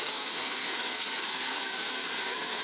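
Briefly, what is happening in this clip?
Handheld hair dryer running steadily: a constant blowing hiss with a high motor whine.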